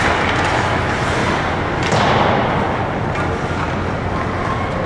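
Ice hockey game play: a steady noisy din with one sharp bang about two seconds in.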